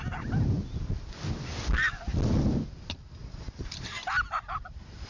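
Riders' short shrieks and yelps on a Slingshot reverse-bungee ride, three brief cries near the start, about one and a half seconds in and about four and a half seconds in, over wind buffeting the camera's microphone as the capsule swings.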